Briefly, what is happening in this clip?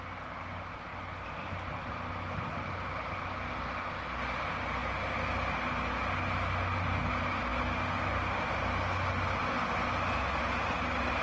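JNR/JR DD51 diesel-hydraulic locomotive pulling a departing train, its diesel engines working under load and growing steadily louder as it approaches and passes, a steady high whine above the low engine drone.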